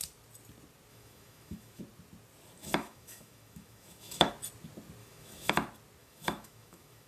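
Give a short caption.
Kitchen knife cutting broccoli on a wooden cutting board.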